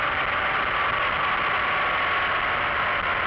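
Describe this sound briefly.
Motorcycle riding at steady road speed: a loud, constant rush of wind and road noise over the running engine, with a faint engine tone that slowly drifts lower in pitch.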